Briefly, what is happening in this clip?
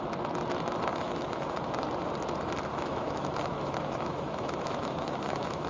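Steady rain falling, an even hiss with fine patter, and a faint low hum beneath it.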